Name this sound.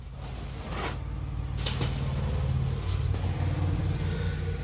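engine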